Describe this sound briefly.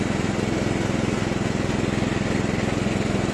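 Riding lawn tractor mower's 12.5 hp engine running steadily while it mows, with its two cutting blades working through the grass.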